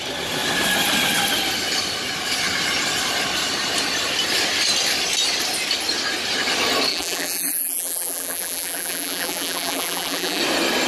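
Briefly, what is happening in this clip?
Electric freight train passing.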